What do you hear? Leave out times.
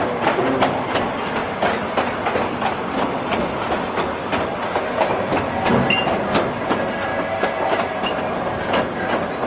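Cedar Point's train heard from aboard an open passenger car, running steadily along the track with its wheels clicking over the rail joints.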